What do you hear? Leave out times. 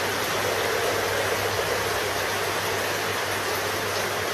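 Small bench lathe running steadily while turning down the outside diameter of a cast aluminium hub, a steady whirring hiss.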